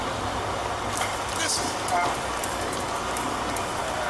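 Indistinct voices of people in a room, with a brief spoken sound about halfway through, over a steady hiss of home-video tape noise.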